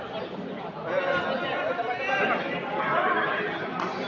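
Crowd chatter: several people talking at once, with no single voice standing out.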